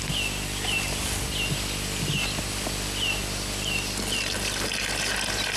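A bird calling with a series of short, high chirps, then water poured from a plastic bucket into a plastic basin, starting about four and a half seconds in, to wet the groundbait.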